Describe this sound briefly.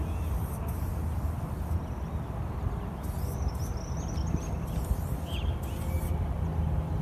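Outdoor background: a steady low mechanical hum.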